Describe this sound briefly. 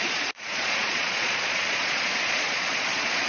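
Whitewater rushing down a rock face in a fast stream, close to the microphone: a loud, steady whoosh of water.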